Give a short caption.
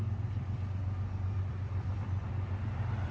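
Diesel locomotives of a Florida East Coast freight train passing a road crossing, their engines making a steady low drone. Road traffic goes by at the same time.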